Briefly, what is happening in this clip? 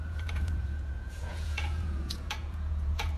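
A metal string-action gauge handled against the strings over an electric guitar's fretboard to measure action at the 12th fret.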